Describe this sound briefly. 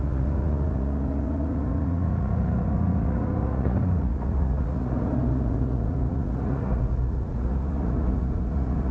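BMW E46 328i's 2.8-litre straight-six heard from inside the cabin, pulling hard as the car accelerates, rising in pitch.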